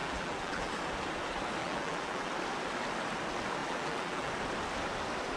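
The Chandra river flowing: a steady, even rush of moving water.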